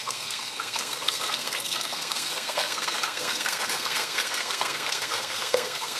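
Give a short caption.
Kitchen faucet running a thin stream of water into a sink basin, splashing steadily with small scattered crackles, as air is flushed out of the freshly refilled water line.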